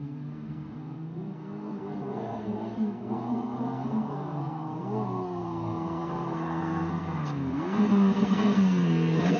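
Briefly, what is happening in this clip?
Suzuki Swift racing car's engine revving hard on a dirt track, its pitch climbing and falling again and again as the driver accelerates and lifts.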